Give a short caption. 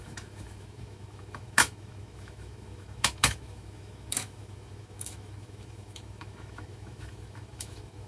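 Plastic access covers on a laptop's underside being prised off and lifted out: irregular sharp plastic clicks and knocks.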